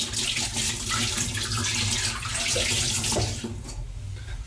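Water running from a kitchen tap as hands are washed under it, shut off about four seconds in.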